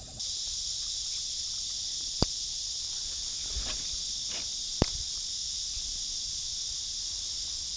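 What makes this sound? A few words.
insects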